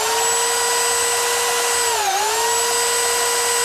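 Corded Ryobi belt sander switched on and spinning up to a steady whine while it sands down the lip of a suspension bushing. Its pitch dips briefly a little past halfway, then it comes back up to speed.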